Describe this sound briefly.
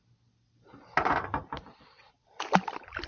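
Handling noise on a plastic fishing kayak: irregular bursts of rustling, knocking and clicking as gear is moved about on the hull, in about five spells with short pauses between.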